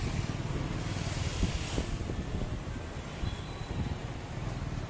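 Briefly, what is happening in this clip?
Road noise while riding on a scooter through busy street traffic: a steady low rumble of engine and wind on the microphone.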